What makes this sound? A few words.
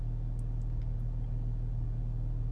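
car interior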